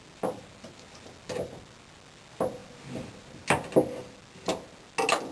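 Handling of a bow press's metal clamp and bolt parts on a compound bow's limb: about seven separate hard clicks and knocks, spaced roughly half a second to a second apart.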